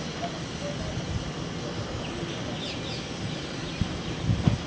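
Distant low rumble of a Boeing 737's jet engines at taxi power, with birds chirping over it. A few low thumps come about four seconds in.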